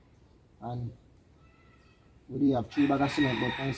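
A pause with only a brief voiced sound about half a second in, then a man's voice talking loudly from about two seconds in.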